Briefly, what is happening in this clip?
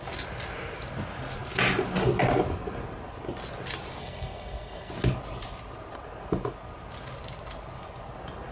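Plastic K'nex rods and connectors clicking and snapping together as they are fitted by hand: scattered faint clicks.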